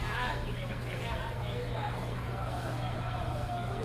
Nanxing St., Yilan City - Traditional Market
Market selling fruits and vegetables, Binaural recordings, Zoom H4n+ Soundman OKM II
Yilan County, Taiwan, 5 November 2013, 09:08